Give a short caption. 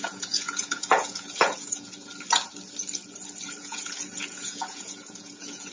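Sliced garlic sizzling and crackling in hot oil in a stainless steel saucepan while a silicone spatula stirs it.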